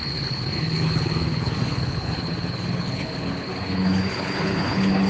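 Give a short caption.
Road traffic with a large diesel cargo truck's engine growing louder as it approaches. A steady high-pitched whine runs over it.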